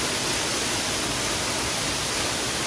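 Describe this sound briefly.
Water of a large artificial waterfall pouring down rock faces and splashing into the pool below.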